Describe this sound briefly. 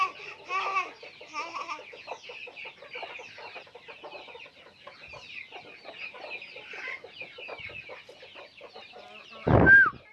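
Chickens clucking around a coop yard over a steady high chirping.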